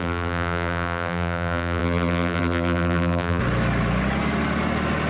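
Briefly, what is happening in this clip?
Agrifull 100DT tractor's diesel engine working under load as it pulls a five-shank subsoiler through the ground, with its loud exhaust note.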